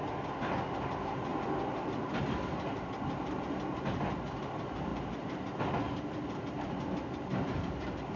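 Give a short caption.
Y1 diesel railcar, rebuilt with Volvo engines and Allison transmissions, running along the line as heard from the driver's cab, with wheels clicking over the rails now and then.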